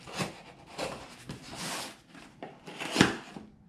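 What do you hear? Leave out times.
Cardboard shipping boxes being handled and opened: several knocks as boxes are set down and moved on a wooden desk, with rustling, scraping and tearing of cardboard and packing tape.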